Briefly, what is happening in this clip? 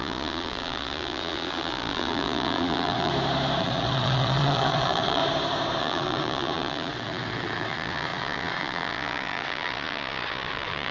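Floodwater rushing across a street and surging up from a manhole, a steady hiss. A motor vehicle passes.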